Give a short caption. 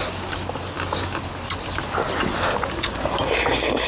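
Close-miked eating sounds from several people: biting and chewing braised mideodeok (sea squirts), noodles and rice, with many short clicks of chopsticks against dishes and now and then a louder slurp.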